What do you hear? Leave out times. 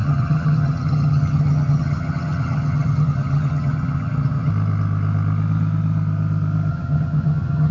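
Toyota Supra's single-turbo inline-six idling steadily with a low, even note.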